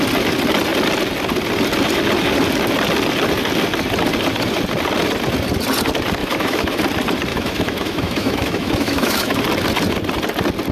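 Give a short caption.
DN iceboat's steel runners running over the ice at about 15–17 km/h: a steady rushing noise with fine crackling, mixed with wind over the microphone.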